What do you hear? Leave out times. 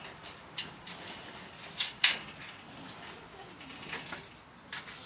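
Irregular sharp clicks and knocks of metal on metal, some ringing briefly, from hands and tools working on a steel-pipe greenhouse frame from aluminium ladders.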